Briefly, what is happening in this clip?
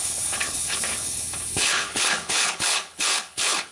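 Pneumatic wrench running on the exhaust nuts.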